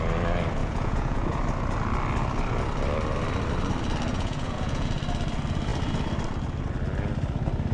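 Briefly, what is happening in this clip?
Dirt bike engine running continuously at low trail speed, its pitch rising and falling as the throttle is worked over rough ground.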